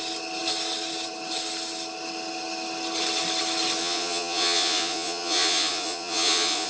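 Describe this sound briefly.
Bandsaw running with a steady hum while its blade cuts through a thick wooden chair part. The cutting noise rises and falls as the piece is fed and turned.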